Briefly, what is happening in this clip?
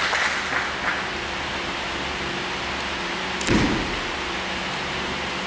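Kendo kiai: long, loud yells from fighters in a bout, four of them.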